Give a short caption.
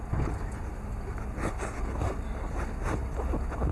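Inside a car driving slowly over a rough dirt track: a steady low rumble of engine and tyres, broken by irregular knocks and rattles as the car jolts over the bumps.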